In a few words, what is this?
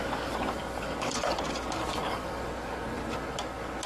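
clicks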